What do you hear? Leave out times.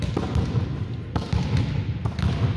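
A volleyball being hit or bounced.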